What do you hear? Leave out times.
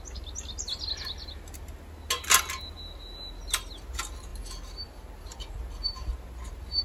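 Small birds chirping in short high notes, with a few sharp knocks scattered through.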